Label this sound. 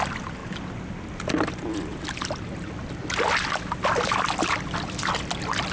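water splashing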